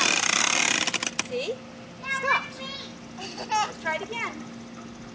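Hard plastic wheels of a child's four-wheeled ride-on toy rumbling over asphalt, with voices over it. The rumble stops abruptly about a second in, and short children's calls follow.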